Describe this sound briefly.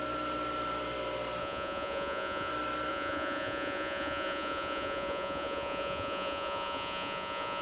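Car engine idling with the air-conditioning system running during a refrigerant charge: a steady mechanical hum with several held tones that waver slightly.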